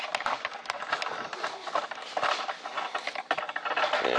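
Irregular sharp knocks and clatter of hard objects being handled and set down.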